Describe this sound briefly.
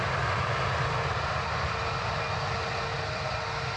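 Jet airliner engines running loud.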